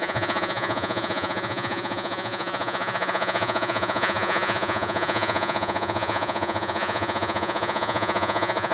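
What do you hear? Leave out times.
Remote-controlled hydraulic breaker hammering concrete in a steady, rapid rattle.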